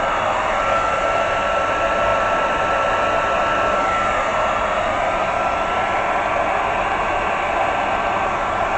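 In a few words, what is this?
hair dryer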